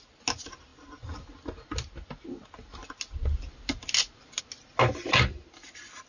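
Hands pressing a clear stamp on an acrylic block onto a kraft cardstock panel, giving light rubbing and small taps. Two sharp clacks come about four and a half seconds in, as the acrylic block is lifted off and set down on the table.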